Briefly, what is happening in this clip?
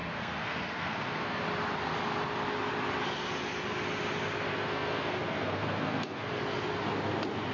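Steady road traffic and car engine noise, with faint steady hums and a few sharp clicks and knocks.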